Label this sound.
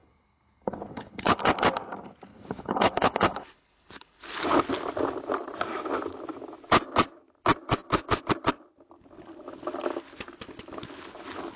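paintball marker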